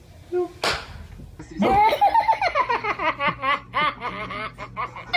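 A sharp click about a second in, then a baby belly-laughing in rapid high-pitched bursts.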